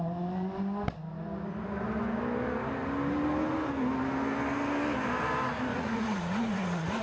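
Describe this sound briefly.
Rally cars at racing speed, one after another, each engine revving high up through the gears and dropping in pitch as it brakes for the corners before accelerating away.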